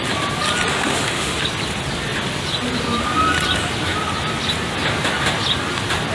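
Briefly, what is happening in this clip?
A cat eating from a styrofoam food box.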